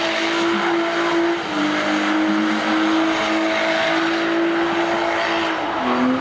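BMW E36 325 Compact's straight-six held at high revs in a burnout, with its rear tyres spinning and screeching. The engine note is steady, dipping briefly about a second in and again near the end before climbing back.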